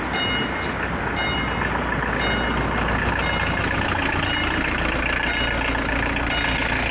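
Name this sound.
crossing bell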